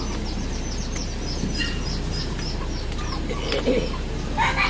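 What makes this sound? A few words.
rooster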